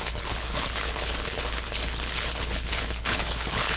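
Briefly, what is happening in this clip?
Thin plastic bags of diamond painting drills crinkling continuously as they are folded and squeezed into a small storage baggie.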